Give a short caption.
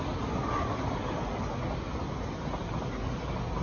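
GWR Class 802 bi-mode train, two units coupled, passing close on diesel power.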